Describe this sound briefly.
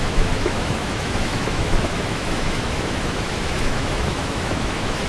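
Steady rushing noise of wind and sea on an action camera's open microphone, with gusty low rumble.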